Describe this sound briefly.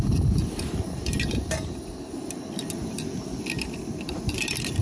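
Scattered light clicks and metallic clinks as camping cookware and a bottle cap are handled.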